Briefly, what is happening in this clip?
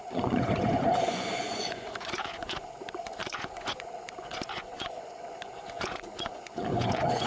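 Scuba regulator breathing underwater.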